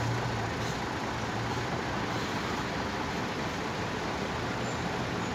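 Heavy container truck's diesel engine idling, a steady low drone under an even wash of yard and traffic noise.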